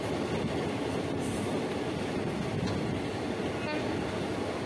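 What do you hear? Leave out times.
Passenger train rolling into a station, heard from an open coach doorway: a steady rumble and rattle of wheels on the track.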